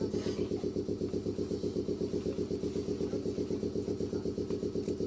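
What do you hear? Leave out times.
Air compressor of a stationary Meitetsu 6800 series electric train running with a fast, even chugging that holds steady throughout.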